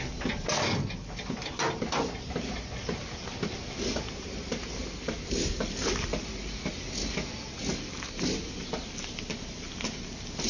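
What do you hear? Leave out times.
Excavator's metal battery-compartment side panel being swung shut and latched.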